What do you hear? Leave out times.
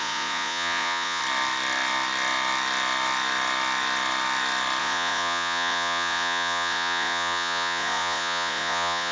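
Craftsman brushless impact driver on speed 3 hammering a 6-inch lag screw into a log round, running under load without a break as a steady, pitched buzz.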